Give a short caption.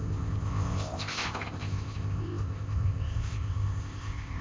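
JCB 3DX backhoe loader's diesel engine running steadily with a deep hum, heard from inside the cab while the backhoe arm works.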